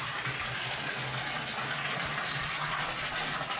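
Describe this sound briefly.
Water pouring steadily into a small swimming pool, a continuous splashing rush.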